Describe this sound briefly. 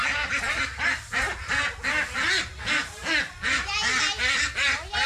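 A flock of domestic ducks quacking continuously, many short calls overlapping one another.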